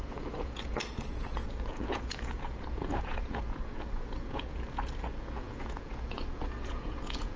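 Close-up eating sounds of a person biting and chewing soft raw lobster meat, with many short wet clicks and smacks of the mouth, over a low steady hum.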